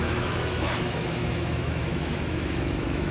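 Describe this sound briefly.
Steady background rumble of road traffic.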